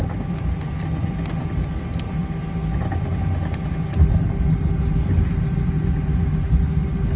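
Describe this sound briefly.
Cabin noise inside an Airbus A320 taxiing: the steady whine of the jet engines at idle over a low rumble.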